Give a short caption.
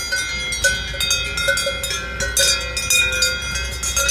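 Cowbells worn by Holstein cows ring and clank unevenly as the cows run and trot about.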